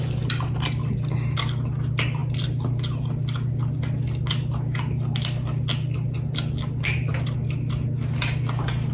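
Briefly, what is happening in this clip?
Close-up chewing and biting of crunchy fried chicken wings: crisp crunches and wet mouth clicks in quick succession, over a steady low hum.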